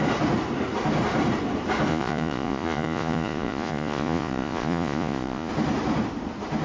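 Electric train running on the track, its wheels clattering over rail joints in a repeated, uneven rhythm above a steady rumble.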